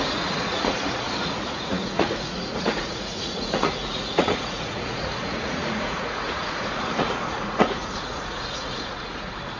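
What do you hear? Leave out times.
BR Standard Class 4 2-6-4 tank steam locomotive 80080 pulling away with a train of carriages.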